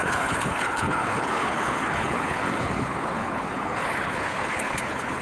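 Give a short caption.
Street ambience: steady traffic noise from passing road vehicles.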